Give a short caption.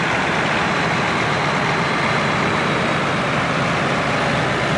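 Engines of vintage farm tractors running steadily as they drive slowly past one after another, among them a John Deere 3020 and an International 666.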